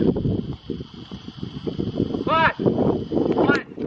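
A horse cantering on sand arena footing, its hoofbeats a run of dull, irregular thuds. A woman's voice calls out briefly at the start and twice more near the end.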